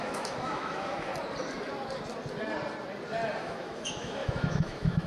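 A handball bouncing on the indoor court floor, several quick low thumps near the end, over the low murmur of a sports hall crowd and distant voices.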